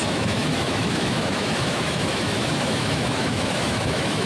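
A swollen, muddy floodwater river rushing past, making a steady, dense noise of churning water.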